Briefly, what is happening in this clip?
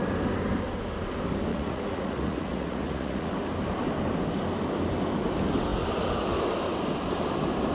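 Steady rush of breaking surf and wind buffeting the microphone, with the faint high whine of a DJI quadcopter drone's propellers as it flies out over the water.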